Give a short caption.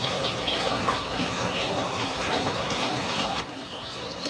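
Birdsong.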